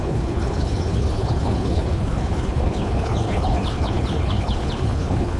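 Wild songbirds singing: faint high notes about half a second in, then a quick run of short, falling notes from about two and a half seconds in. A steady low rumble runs underneath.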